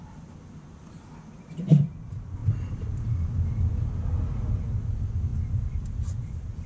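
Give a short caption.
Hands wrapping electrical tape around an automotive wiring harness: small crackles and clicks of tape and wires being handled, over a steady low rumble.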